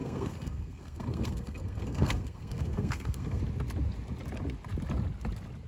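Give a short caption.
Wind buffeting the microphone over water sloshing against a floating plastic pontoon walkway, with scattered knocks and clicks as the pontoon is walked on.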